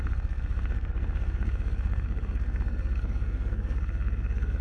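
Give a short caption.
Motorcycle engine running steadily at cruising speed, a constant low rumble mixed with wind and road noise.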